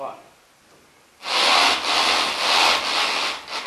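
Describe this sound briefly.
Volkswagen Kombi's front tyres scrubbing across the floor as the steering wheel is turned with the van standing still.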